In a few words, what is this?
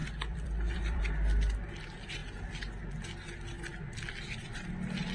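plastic bag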